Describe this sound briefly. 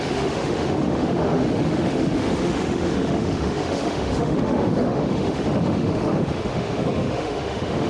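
Autorack freight cars rolling past at close range: the steady, loud noise of steel wheels running on the rails, with the rattle of the cars.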